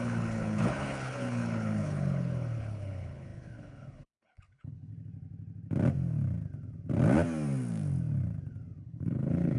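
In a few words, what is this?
motorcycle exhaust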